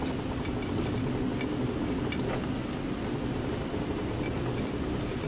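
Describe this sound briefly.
Eggs cooking in a nonstick frying pan: a faint, steady low sizzle with scattered small clicks and crackles as the mushroom filling is tipped onto the omelette and spread with a silicone spatula.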